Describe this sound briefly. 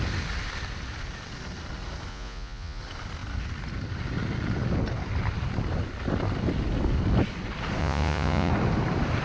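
Wind buffeting the microphone of a moving skier's camera, rising and falling in gusts, over the rush of skis sliding on packed snow.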